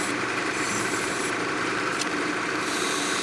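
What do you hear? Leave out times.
Wood lathe motor running steadily while a hand-held turning tool cuts a spinning apple-wood lid, shaping its small handle; the scraping of the tool on the wood comes and goes over the steady motor hum.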